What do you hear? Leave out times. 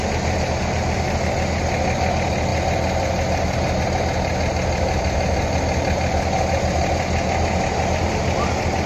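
Diesel engine of a Hino bus idling steadily, a low, even rumble, with voices in the background.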